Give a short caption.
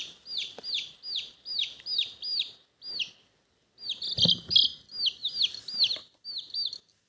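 Baby chick peeping.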